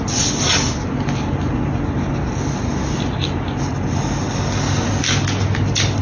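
A plastic ruler and hands sliding and scratching on pattern paper in short strokes, over a steady low hum.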